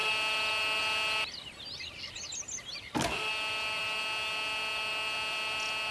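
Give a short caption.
Small electric motor of a homemade toy tractor whining at a steady pitch in two runs.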